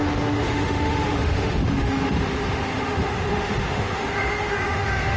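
Brightline passenger train moving away, the hum of its Siemens Charger diesel locomotive and the wheel rumble fading steadily. Faint, steady high-pitched tones come in about three and a half seconds in.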